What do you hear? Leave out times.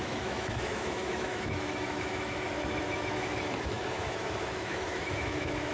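iRobot Roomba 618 robot vacuum running: the steady whir of its vacuum motor and brushes, with a few short clicks and knocks.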